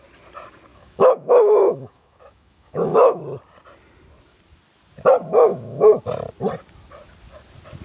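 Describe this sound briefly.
A dog barking repeatedly at cattle, single barks and quick runs of barks with short pauses between.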